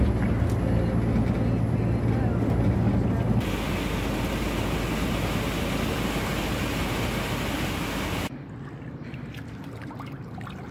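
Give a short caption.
Inside a truck cab on the highway: steady engine and road noise with a constant low hum.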